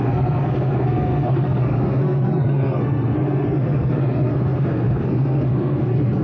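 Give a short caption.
A large group playing djembes together in a fast drum roll, a dense steady rumble with no separate beats, with people shouting over it.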